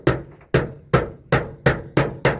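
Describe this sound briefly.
Hammer blows nailing a corrugated metal sheet to a shed wall.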